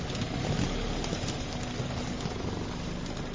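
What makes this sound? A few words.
vehicle engine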